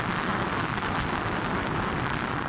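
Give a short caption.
Steady wind rush on the microphone of a moving motorcycle, with the engine and road noise running underneath.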